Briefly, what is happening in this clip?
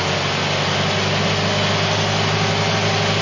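Isuzu Panther 2.5's four-cylinder diesel engine, warmed up with its thermostat fitted, held at high revs for a smoke-opacity emissions test. It runs steadily at speed.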